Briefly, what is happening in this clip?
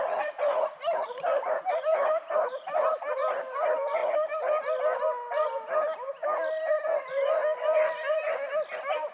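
A pack of beagles baying without a break, many voices overlapping. This is the full cry of hounds running a rabbit's track.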